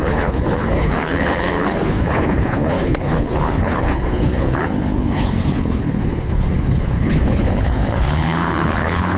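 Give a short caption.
Dirt bike engine, ridden hard around a motocross track, loud and close. The pitch repeatedly climbs as the rider accelerates and drops as he backs off or shifts.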